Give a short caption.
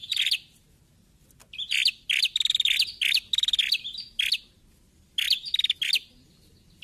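Female prenjak calling in repeated bursts of rapid, sharp chirps. Each burst is a quick run of several notes.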